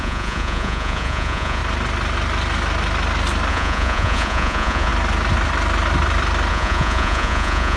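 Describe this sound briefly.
Diesel engine of an Isuzu truck running steadily to drive its UNIC truck-mounted crane, while the crane hoists a heavy root-balled tree.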